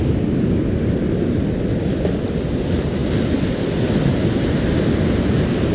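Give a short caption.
Ocean surf breaking and washing up a sandy beach, its hiss rising and falling, over a steady rumble of wind on the microphone.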